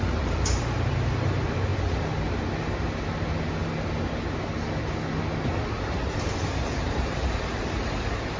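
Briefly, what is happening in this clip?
Cabin sound of a Mercedes-Benz O530 Citaro diesel single-deck bus under way: a steady engine and drivetrain rumble with road noise and small rattles.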